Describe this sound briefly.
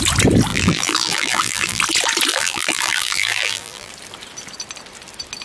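Water pouring and splashing into a pot of powdered oak galls, about two cups, to steep for oak gall ink.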